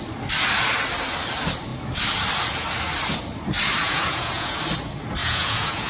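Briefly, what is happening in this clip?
Automatic door-painting machine's air-atomizing spray gun hissing in bursts as it sweeps over a wooden door, switching on and off as it passes.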